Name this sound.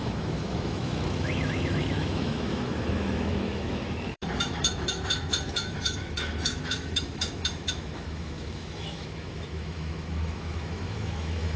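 vehicle engine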